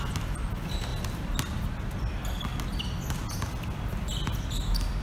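Basketball bouncing on an outdoor court with scattered thuds and short high sneaker squeaks from players moving, over a steady low rumble that grows louder near the end.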